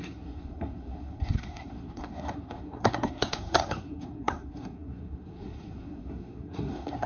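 A clear plastic lid is pressed down onto a plastic tub and snaps into place. It makes a quick run of sharp plastic clicks about three seconds in, then one more click, with fainter clicks near the end.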